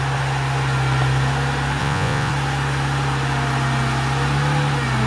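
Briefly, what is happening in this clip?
Engine of a tracked eight-wheeled amphibious ATV running steadily at low speed, its pitch wavering slightly up and down as the machine crawls over logs.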